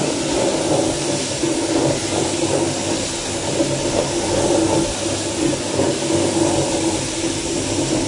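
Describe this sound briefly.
Single-disc rotary floor polishing machine running steadily, its pad spinning on a wet polished concrete floor: a constant hiss with a mid-pitched motor hum underneath.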